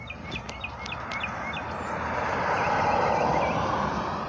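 A vehicle passes on the road, its rushing noise swelling to a peak about three seconds in and fading again, while a small bird chirps repeatedly.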